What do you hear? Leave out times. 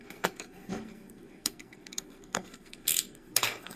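Cardboard box being handled and cut open: scattered clicks, taps and short scrapes as a utility knife slits the box's seal, over a faint steady hum.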